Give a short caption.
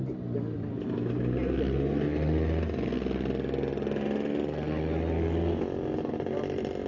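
A motorcycle engine running, its pitch rising and falling as it is revved.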